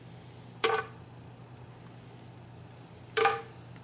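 A metal spoon clinking twice against the cookware as sauce is spooned onto steaks, each clink short with a brief ring, about a second in and again near the end, over a faint steady low hum.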